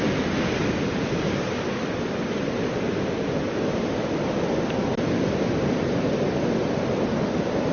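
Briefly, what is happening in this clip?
Heavy surf from a double-to-triple-overhead swell breaking and churning into whitewater.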